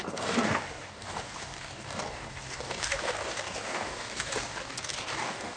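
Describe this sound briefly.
Running water.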